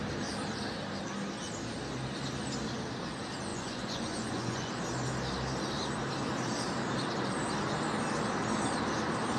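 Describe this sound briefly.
Many birds chirping continuously in short overlapping calls, over a steady low background rumble.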